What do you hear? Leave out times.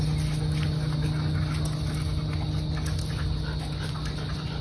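Dogs panting over a steady low hum.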